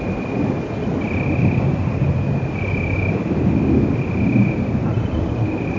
Night Ambient Loop
countryside, ambiance, loop, village, night, ambience, ambient, nature